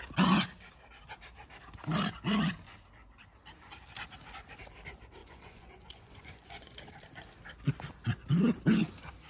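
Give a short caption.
Jack Russell terriers play-wrestling: panting and scuffling, with a few short loud dog sounds.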